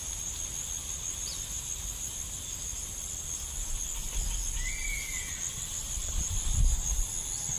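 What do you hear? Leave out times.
A steady, high-pitched insect chorus, a fast pulsing trill that runs unbroken.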